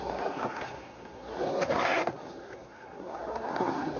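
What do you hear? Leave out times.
Longboard on hard urethane wheels rolling and carving around a concrete skate bowl.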